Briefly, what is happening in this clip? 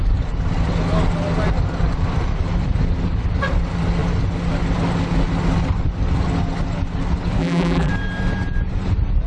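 Engine of a chopped, lowered custom car running at low speed, pulling gently as the car creeps over kerb ramps, with a steady low rumble that swells a couple of times.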